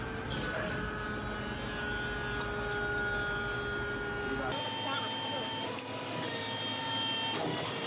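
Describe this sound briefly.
Steady machine hum in a workshop.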